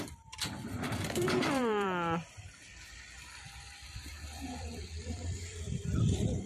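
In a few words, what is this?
skateboard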